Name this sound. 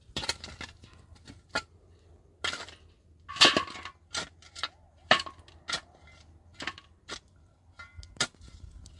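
knocking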